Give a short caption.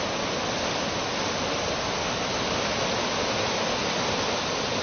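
Floodwater rushing over rocks and pouring over a concrete weir: a loud, steady rush of whitewater from a river in flood.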